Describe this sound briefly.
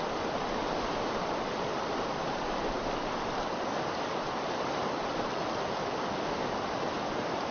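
The Eel River running over a shallow gravel riffle, a steady rushing burble of flowing water.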